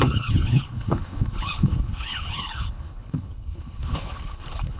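Spinning reel being cranked to bring in a hooked fish: a whirring whine that wavers in pitch with the cranking, in two spells, over dull knocks of handling in the boat.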